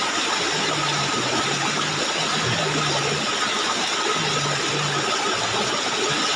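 Steady rushing of a waterfall, an even hiss with no breaks, with a faint low hum coming and going underneath.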